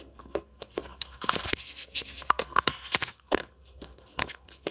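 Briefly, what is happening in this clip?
Close-miked ASMR mouth sounds.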